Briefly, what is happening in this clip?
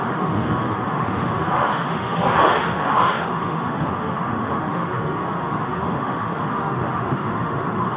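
Steady engine and tyre noise from inside a car cruising on a highway at about 75–85 km/h. Brief rushing swells come as oncoming trucks and cars pass, several times.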